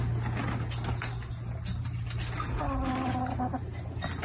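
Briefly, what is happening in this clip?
Hens pecking and scratching at cabbage on the ground, heard as scattered short clicks.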